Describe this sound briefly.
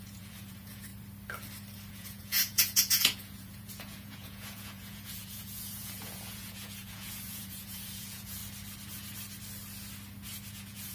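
A handheld applicator pad rubbed along the glide zone of a waxless cross-country ski's base, a soft steady scrubbing hiss.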